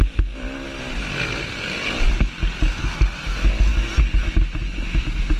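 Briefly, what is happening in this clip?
Husqvarna TC250R motocross bike's engine revving up and falling back over and over as it is ridden hard around a dirt track, with heavy wind buffeting on the onboard microphone.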